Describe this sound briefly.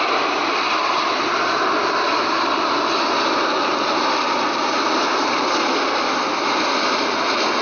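Boeing 787-8's Rolls-Royce Trent 1000 jet engines at approach power as the airliner passes low overhead with its gear down.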